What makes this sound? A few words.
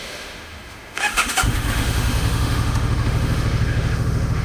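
motorcycle engine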